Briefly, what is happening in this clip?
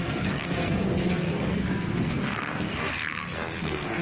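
Electric RC 3D helicopters flying aerobatics: the whine of their motors and main rotors swings up and down in pitch as they throw the models around.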